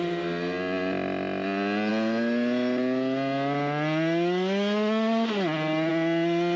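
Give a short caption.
Derbi 50cc two-stroke engine with a 70cc Metrakit Pro Race kit, running under way on the road.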